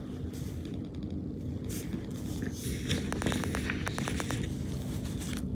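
Low steady room hum, with a quick run of about ten light clicks lasting just over a second, about three seconds in.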